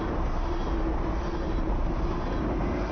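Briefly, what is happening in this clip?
Covered hopper cars of a freight train passing close by at speed: a steady rumble of steel wheels on rail, with even clicking of the wheels over the rail joints and a steady tone underneath.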